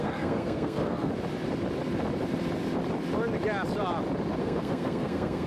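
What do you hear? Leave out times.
Motorboat engine running under way, with wind on the microphone and water rushing past the hull.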